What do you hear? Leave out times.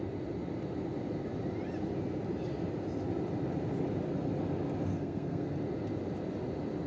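Steady roar of a jet airliner's engines and rushing air, heard from inside the cabin at a window seat beside the engine.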